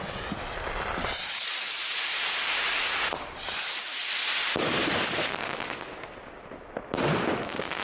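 Two Digistar fireworks rockets launching with a loud rushing hiss as their motors burn. They then burst overhead with a sharp bang about four and a half seconds in and another near the end, followed by crackling.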